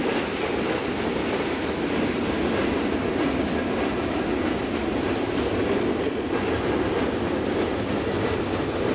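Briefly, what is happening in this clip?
Freight train's tank cars and covered hoppers rolling past at close range: a steady, loud rumble of steel wheels on the rails, with clacking as the wheels cross the rail joints.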